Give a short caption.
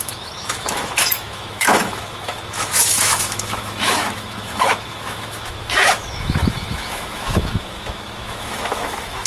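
Scattered clicks and clacks of a lightweight camera tripod being set up, its legs pulled out and locked, at irregular intervals with a few sharper knocks.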